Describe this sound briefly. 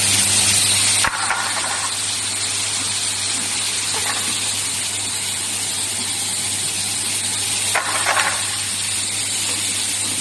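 Automatic woodworking cutting, drilling and insert-fitting machine running: a steady motor hum under a broad hiss.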